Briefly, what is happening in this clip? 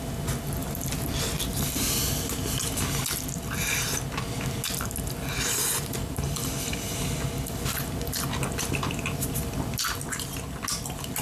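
Chopsticks clicking, tapping and scraping against ceramic bowls and plates in irregular sharp clicks, with several louder knocks later on.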